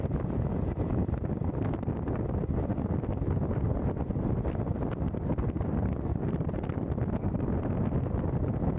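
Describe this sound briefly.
Steady rumble and rush of a moving train heard from its open door or window, with wind buffeting the microphone.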